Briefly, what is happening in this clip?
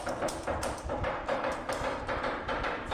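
Hand-held manual staple gun firing again and again in quick succession, a sharp clack with each staple driven through snooker cloth into the wooden rail.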